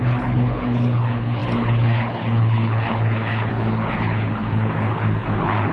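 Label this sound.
aircraft engine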